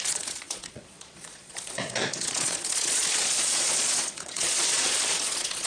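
Clear cellophane gift wrap crinkling and rustling as it is pulled open by hand, dying down briefly about a second in, then loud again in long bursts.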